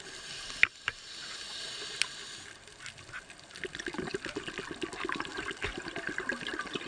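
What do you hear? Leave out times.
Underwater sound through a camera housing.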